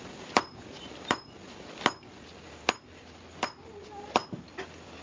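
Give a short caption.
A hand hammer forging a red-hot bar on a block anvil.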